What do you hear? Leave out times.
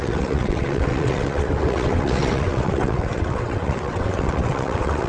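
A road vehicle's engine running steadily as it drives along, with wind rumbling on the microphone.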